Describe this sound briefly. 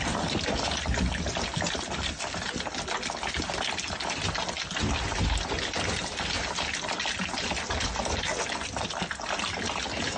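A litter of six-week-old North American Mastiff puppies eating together from one shared pan.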